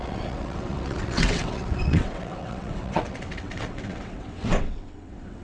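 A door being opened and handled, with a series of latch clicks and knocks, the loudest knock about four and a half seconds in, over a steady low hum.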